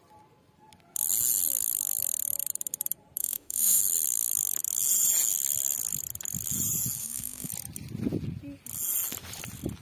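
Spinning reel's drag ratchet clicking fast and continuously as a hooked fish pulls line off the rod lying on the bank, starting suddenly about half a second in and running for several seconds with a brief break. Lower knocks and rustling follow as the rod is taken up.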